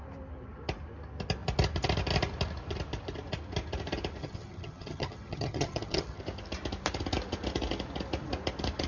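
1.4G consumer firework going off, throwing angled streams of sparks, with dense crackling that starts about a second in and keeps going.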